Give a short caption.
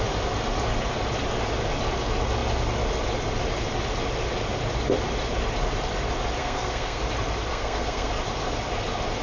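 Bosch front-loading washing machine filling with rinse water while the drum turns the laundry.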